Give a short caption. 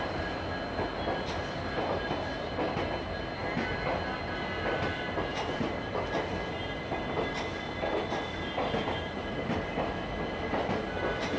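Passenger coaches of a departing express train rolling past on the rails, the wheels clicking over rail joints.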